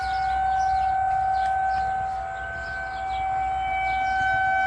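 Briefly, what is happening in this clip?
Federal Signal 2001-SRNB rotating electromechanical outdoor warning siren sounding a steady single-tone alert for a severe thunderstorm warning. The loudness swells and fades slowly as the siren turns.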